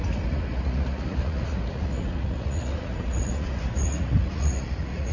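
Freight train of loaded tank cars rolling past, a steady rumble of steel wheels on the rails, with faint high squeaks repeating about every half second from a couple of seconds in.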